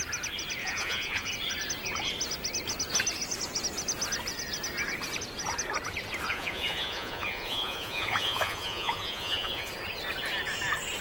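Great crested grebe chick peeping persistently in short high-pitched calls, begging to ride on its parent's back. A fast, even, high ticking trill runs alongside and stops a little past halfway.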